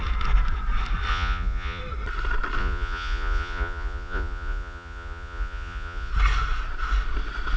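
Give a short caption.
Wind buffeting an action camera's microphone during a snowboard run, a steady low rumble, with the snowboard scraping and hissing over packed snow in short bursts.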